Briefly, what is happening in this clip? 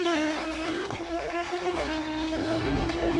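Two 1000 cc inline-four superbikes, a BMW S1000RR and a Suzuki GSX-R1000, running hard at high revs in a drag-race launch. The pitch climbs slowly.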